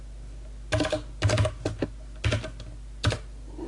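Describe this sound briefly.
Typing on a computer keyboard.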